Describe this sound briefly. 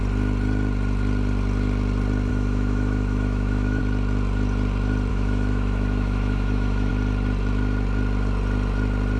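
2008 Yamaha FZ1's inline-four engine idling with a steady whine.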